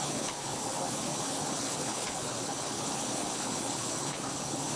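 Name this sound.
hiss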